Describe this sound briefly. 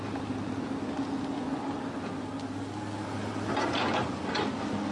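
A steady low mechanical hum with a few sharp knocks and clatters over it.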